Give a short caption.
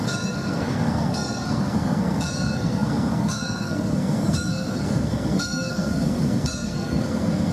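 Bäderbahn Molli narrow-gauge steam train running along the track.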